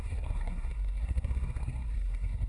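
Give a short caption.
Onboard ATV engine running steadily under load over a rough, muddy trail, with frequent knocks and rattles from the bumps.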